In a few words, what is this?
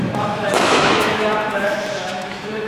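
cricket bat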